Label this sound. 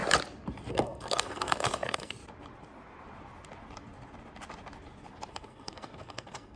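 plastic bag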